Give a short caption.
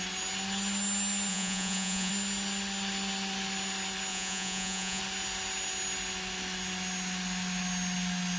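Washing-machine universal (brushed) motor running unloaded on a triac dimmer.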